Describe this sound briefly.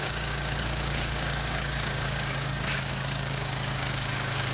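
Vehicle engine running steadily as the vehicle drives along, heard from inside it.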